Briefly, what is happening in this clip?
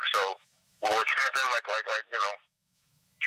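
Speech only: a person talking over a teleconference line, in phrases broken by short pauses.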